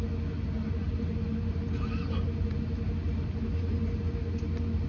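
Steady low rumble inside the passenger cabin of an Airbus A350-1000 on the ground after landing, its engines idling and cabin air running, with a constant low hum and a fainter higher steady tone.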